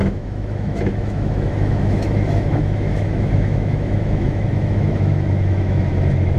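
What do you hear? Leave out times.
A Cessna 150L's four-cylinder Continental O-200 engine and propeller drone steadily at low power, heard from inside the cabin, while the plane rolls out and slows on the runway.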